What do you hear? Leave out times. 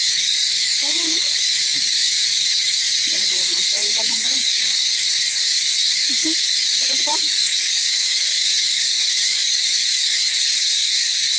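A steady, high-pitched drone of a chorus of insects.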